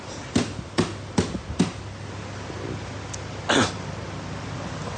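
A cardboard product box being handled on a tiled floor: four light knocks in quick succession about half a second in, then one louder, short noisy burst about three and a half seconds in.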